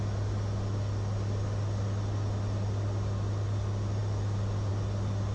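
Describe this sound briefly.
Aircraft cabin noise in flight: a steady engine drone with a strong, constant low hum and an even rushing noise, unchanging throughout.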